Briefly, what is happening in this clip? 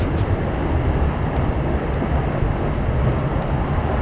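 Steady rush of churning rapids water around a river-rapids ride raft, with wind noise on the microphone.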